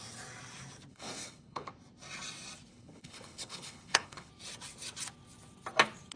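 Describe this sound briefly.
Hand sanding a figured walnut panel with a sanding block: rasping back-and-forth strokes of abrasive on wood.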